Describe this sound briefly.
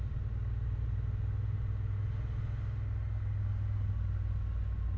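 Motorcycle riding along at steady road speed, heard from a microphone on the bike: a steady low rumble of engine and road, with the engine note drifting slightly up and down as the speed changes.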